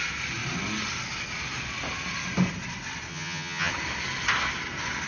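Small electric RC car running around the track, its motor and gears giving a faint steady whir, with a few light clicks.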